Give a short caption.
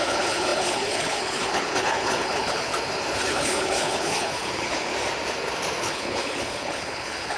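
A Basel tram rolling past, its wheels clicking over the rails.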